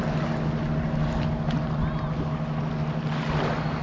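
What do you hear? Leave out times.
A steady low motor hum, typical of a boat engine running offscreen on the inlet, over small waves lapping at the water's edge and wind on the microphone. A few short faint chirps and a single sharp click come through above it.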